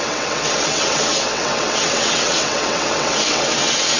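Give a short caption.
Belt grinder running while a wooden axe handle is pressed against the moving belt, sanding the factory clear varnish off the handle.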